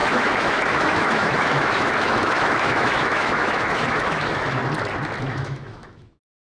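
Large audience applauding steadily, fading out and stopping near the end.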